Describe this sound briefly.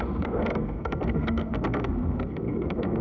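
Electric commuter train running, heard from inside the front car.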